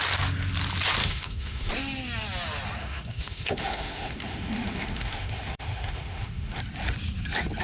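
Footsteps crunching in dry fallen leaves, then a baitcasting reel: a short whir falling in pitch, one sharp click a little before halfway, and quieter steady cranking as the line is reeled in.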